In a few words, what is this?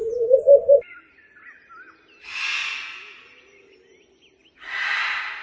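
bird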